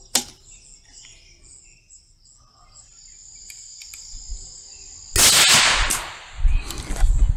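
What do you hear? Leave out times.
Crickets trilling steadily.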